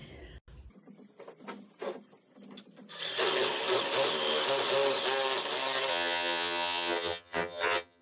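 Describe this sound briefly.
Cordless drill boring holes in a wooden board.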